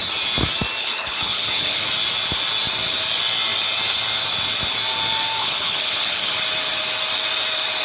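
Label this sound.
angle grinder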